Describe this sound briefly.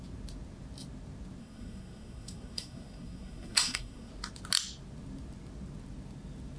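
Protective plastic film being peeled slowly off a PC case's glass side panel, crackling with scattered small clicks.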